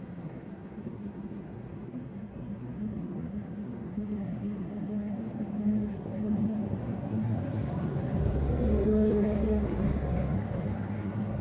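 A motor vehicle's engine running with a steady low hum. It grows louder to a peak about nine and a half seconds in, then eases off, with a faint high whine that rises and falls along with it.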